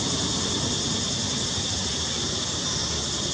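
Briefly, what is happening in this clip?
A steady, high-pitched chorus of cicadas buzzing without a break.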